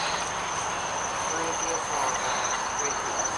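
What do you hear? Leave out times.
Crickets chirping in the night, a steady high-pitched trill that runs on without a break.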